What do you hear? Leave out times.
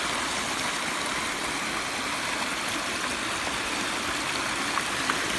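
Shallow stream running over rocks and small drops.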